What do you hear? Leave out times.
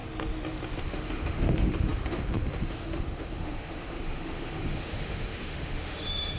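Traffic passing on a rain-soaked street: car and motorcycle engines and tyres hissing through water, over steady rain.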